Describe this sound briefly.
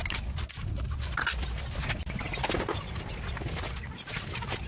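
Irregular sharp clicks and knocks of a hard plastic cover being pried and worked off the battery management board of an electric-car battery pack, over a steady low rumble.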